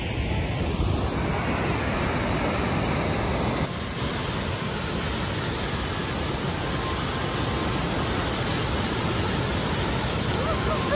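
Steady rushing of a large waterfall pouring onto a rocky shore, mixed with wind on the microphone. A short, high voice sounds briefly near the end.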